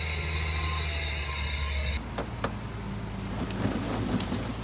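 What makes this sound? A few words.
heavy machinery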